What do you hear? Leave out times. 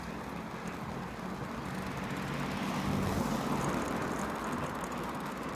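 Road traffic.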